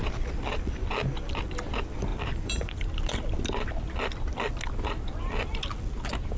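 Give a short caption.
Close-miked eating: crisp bites into raw cucumber slices and wet chewing.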